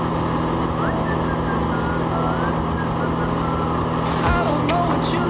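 Extra aerobatic plane's piston engine and propeller droning steadily, heard inside the cockpit, with a steady high whine over it. A few sharp clicks come near the end.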